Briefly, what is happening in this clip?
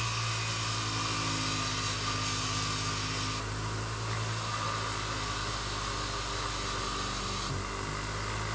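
An electric tool motor running with a steady hum while carbon is scrubbed off an engine valve.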